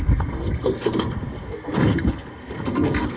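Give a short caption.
Wind rumbling on the microphone, with a few clicks and knocks as a plastic tackle box and a bait jar are handled.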